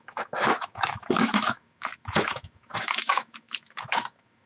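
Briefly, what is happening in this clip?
A sealed box of trading cards being unwrapped and opened by hand: plastic wrapping crackling, crinkling and tearing.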